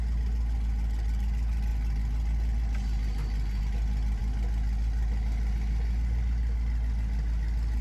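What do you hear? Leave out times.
Freshly built hot-rod truck engine running steadily with a low, even drone.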